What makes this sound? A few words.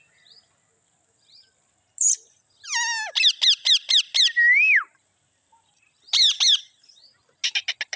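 parakeet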